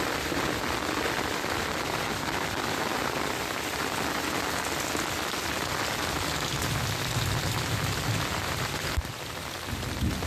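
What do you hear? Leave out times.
Rain falling steadily on leaves and waterlogged ground, a continuous hiss.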